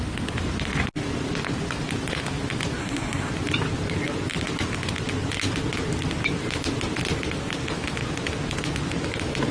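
Wood campfire crackling, with irregular sharp pops over a low, steady rush of flame.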